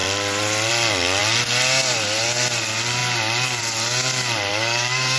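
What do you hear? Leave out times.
Oleo-Mac BC 530 T two-stroke brushcutter running at high revs while cutting tall dry grass.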